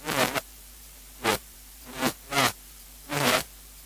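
A man's voice heard only in short, choppy fragments, five or six brief syllable-like bursts with almost nothing between them.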